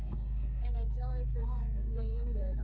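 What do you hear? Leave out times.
Powerboat engines running steadily under way, a loud, even low drone beneath voices.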